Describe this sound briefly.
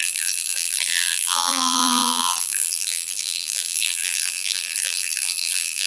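A small dog lapping water from a bowl, with faint wet splashing and drips.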